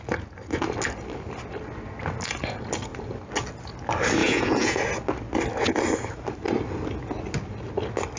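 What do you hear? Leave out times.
Close-miked biting and chewing of crispy spicy fried chicken: irregular crunching and crackling of the fried breading.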